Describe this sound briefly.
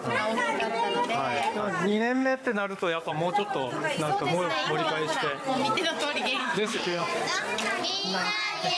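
A group of young children chattering and talking over one another, many high voices overlapping without a break.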